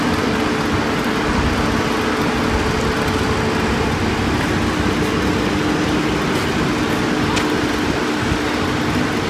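Street noise with a vehicle engine running steadily, giving a constant low hum.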